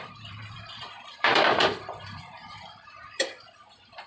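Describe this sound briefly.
Cookware being handled on a kitchen stove and counter.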